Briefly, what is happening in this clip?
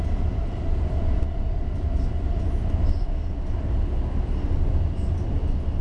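Washington Metrorail car running at speed, heard from inside: a steady heavy low rumble of wheels on rail.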